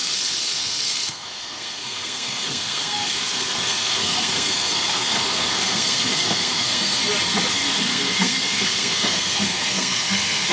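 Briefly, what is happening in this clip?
Steam hissing steadily from the narrow-gauge George England 0-4-0 saddle-tank locomotive PRINCE.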